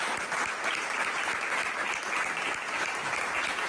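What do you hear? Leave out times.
Applause from a small audience: many hands clapping steadily, with some nearby claps standing out sharply.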